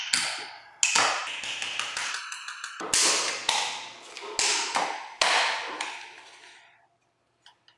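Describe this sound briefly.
Clicks and knocks of an airsoft Steyr Scout rifle's receiver, stock and magazine being handled and fitted together.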